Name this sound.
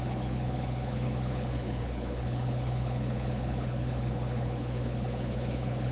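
scraper engine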